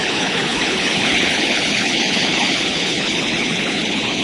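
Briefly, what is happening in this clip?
Surf breaking on a sandy beach: a steady rush of waves.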